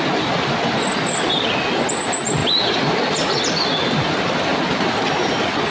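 Steady rush of a shallow stream flowing over rocks, with several short chirping bird calls between about one and three seconds in.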